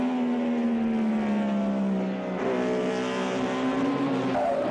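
Benelli four-cylinder and MV three-cylinder racing motorcycle engines running hard at high revs. Their note falls steadily over the first half as the bikes slow into the chicane, then a fresh, slightly rising note picks up about two and a half seconds in as they accelerate.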